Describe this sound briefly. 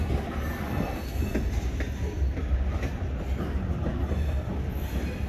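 Loaded grain train's freight cars rolling past, wheels clicking over rail joints above a steady low rumble.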